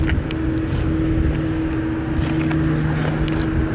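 A steady machine hum at one constant pitch, over a low rumbling noise.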